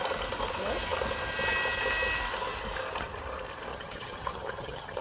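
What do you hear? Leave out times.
Freshly made coconut milk trickling faintly from a plastic strainer into an aluminium pot as grated coconut is squeezed and strained.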